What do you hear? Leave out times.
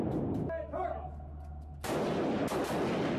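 Several Marine rifles firing rapidly and overlapping on a concrete-walled range, echoing.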